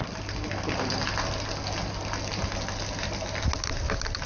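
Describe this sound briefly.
Water gushing steadily from a PVC pipe outlet into a catfish pond, refilling it with fresh water as the old water is changed.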